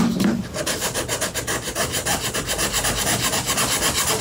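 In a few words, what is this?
marker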